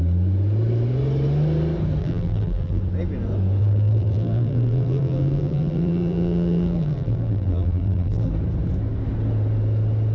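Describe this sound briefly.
Turbocharged 2JZ-GTE inline-six of a 1996 Lexus SC300, heard from inside the cabin.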